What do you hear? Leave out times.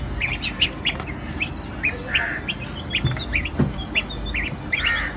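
Ducklings peeping.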